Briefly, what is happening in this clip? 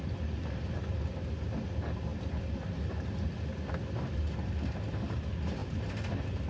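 A moving train heard from the front cab: a steady low rumble of the running train, with scattered clicks from the wheels on the rails.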